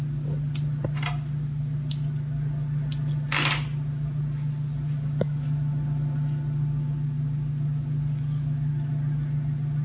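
Steady low hum under hands threading an industrial sewing machine, with a few small clicks, a short rustle of thread being drawn about three seconds in, and a sharp click about five seconds in.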